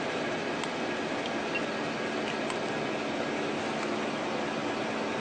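Steady whir and hum of electric fans running off a power inverter, with a few light clicks, the clearest about half a second in and again about two and a half seconds in.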